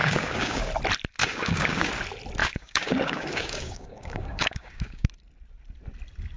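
Water churning and gurgling around a submerged action camera, loud for about four seconds with brief cut-outs, then dying down as the camera comes back up to the lake surface. A few sharp knocks and splashes come through in the second half.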